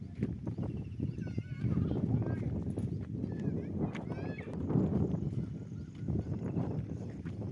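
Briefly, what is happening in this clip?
Wind buffeting the phone's microphone in uneven gusts, with people's voices underneath.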